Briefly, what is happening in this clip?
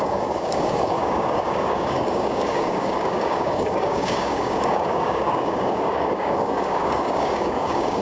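Loud, steady rush of wind on a camera microphone held out the side window of a moving pickup truck, mixed with the truck's road noise.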